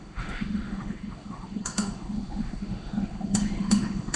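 A few sharp clicks, a pair about two seconds in and three more near the end, over a steady low hum.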